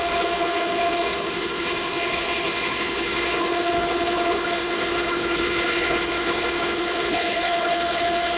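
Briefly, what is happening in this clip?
Plastic pelletizing line running: a steady industrial machine drone with several constant whining tones over a hiss, from the line's motors and blower.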